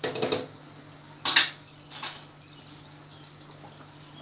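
A spoon stirring thick curry in a cooking pot, knocking and scraping against the pot: a short clatter just after the start, a louder scrape-and-clink about one and a half seconds in, and a smaller one soon after.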